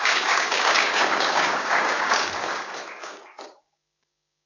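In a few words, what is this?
applause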